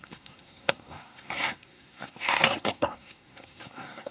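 Hot cooking water being poured out of a metal pot of boiled mussels onto the ground, splashing in two bursts about one and a half and two and a half seconds in, the second the louder, with a few sharp clicks of the shells knocking in the pot.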